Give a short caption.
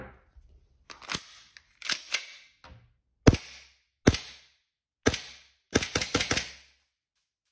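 A Tokyo Marui gas blowback airsoft pistol, a Beretta 92 replica (Albert W. Model 01P), firing: sharp cracks of the gas release and slide cycling, each with a short hiss.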